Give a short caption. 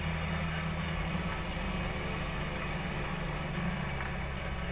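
Polaris RZR 4 side-by-side running steadily along a dirt trail, engine and drivetrain heard from inside the open cab.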